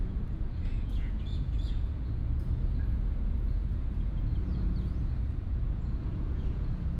in the Park
Please turn up the volume a little. Binaural recordings, Sony PCM D100+ Soundman OKM II
1 August 2015, 17:21